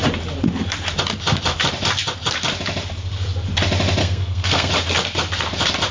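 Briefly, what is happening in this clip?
Airsoft guns firing: scattered sharp snapping shots.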